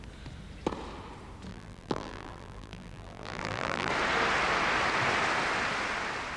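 Two sharp racquet strikes on a tennis ball about a second apart, then a crowd applauding: the clapping swells in about halfway through and fades away shortly before the end.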